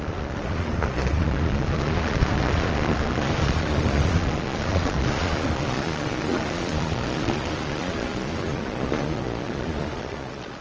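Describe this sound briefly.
Glacier Bay power catamaran running through choppy inlet water on its twin outboard engines: engine hum under the rush of waves and wake spray, with wind buffeting the microphone.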